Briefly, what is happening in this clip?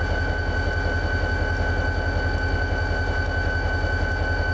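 Conrail diesel locomotive engine running steadily close by.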